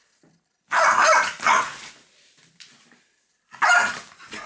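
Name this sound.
dog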